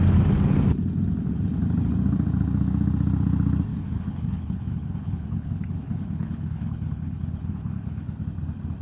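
Motorcycle engine running, with a rushing hiss that cuts off suddenly about a second in; about four seconds in the engine drops to a quieter, steady idle.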